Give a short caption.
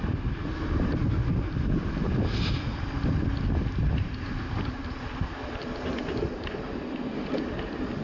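Wind buffeting the microphone while a mountain bike rolls down a rough forest trail, with the knocks and rattles of the bike over the ground.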